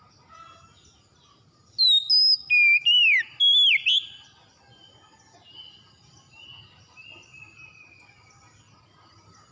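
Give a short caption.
Oriental magpie-robin (kacer) singing.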